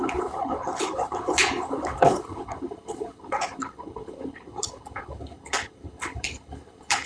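Blue plastic fittings of a metal-tube clothes drying rack clicking and knocking as they are pushed onto the frame, with a clattering start and one sharp knock a little over two seconds in.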